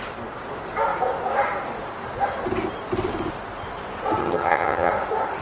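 A dog vocalizing in three short bursts of high, pitched yelps and whines, about a second and a half apart.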